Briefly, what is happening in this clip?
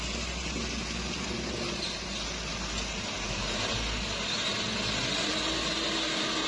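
Diesel engine of a loaded Mitsubishi Fuso tandem-axle dump truck working under load as it pulls through deep mud.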